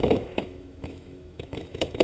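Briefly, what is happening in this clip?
Scattered sharp pops of paintball markers firing and paintballs striking during play. The pops come a few at a time.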